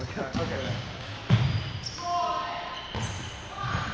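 A few heavy thuds on a hardwood gym floor, the loudest about one and a half seconds in, with a brief squeal near the middle, ringing in a large hall amid background voices.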